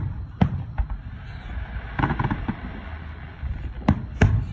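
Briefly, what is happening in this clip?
Aerial firework shells bursting.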